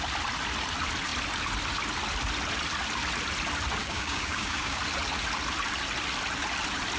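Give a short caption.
Shallow water running down a stone channel and splashing over a step, a steady trickling with small splashes.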